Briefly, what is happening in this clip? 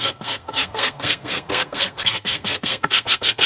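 Freshly sharpened steel card scraper scraping an old wooden tool handle, cutting fine curls. One longer stroke comes first.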